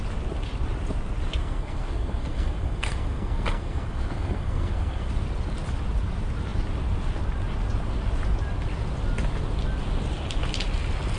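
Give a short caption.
Outdoor ambience: a steady low rumble of wind on the microphone and distant city traffic, with scattered footsteps and faint distant voices.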